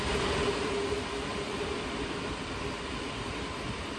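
Cabin noise inside an Alstom NS-93 rubber-tyred metro train running between stations: a steady rolling rumble with a humming tone through it, strongest about half a second in.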